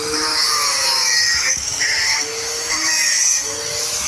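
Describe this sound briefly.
Electric angle grinder with a sanding disc running steadily as it sands a red cedar carving, with a constant high hiss. A singing voice with a wavering pitch sounds over it.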